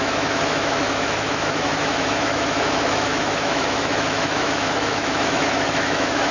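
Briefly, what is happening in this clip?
A river boat's engine running steadily with a constant drone, over the rushing hiss of water churned up by the hull and wake.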